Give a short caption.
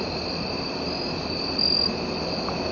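Insects chirping in the woods.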